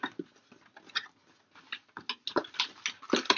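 A cardboard camcorder box and its paper inserts being handled: quiet, scattered taps and rustles.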